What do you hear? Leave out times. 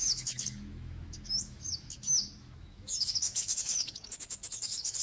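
Cit kemade bird's lure call.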